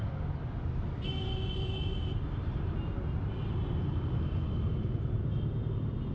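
Street traffic rumbling steadily, with a vehicle horn sounding for about a second, about one and a half seconds in.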